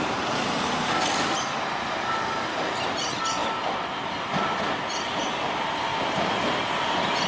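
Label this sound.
train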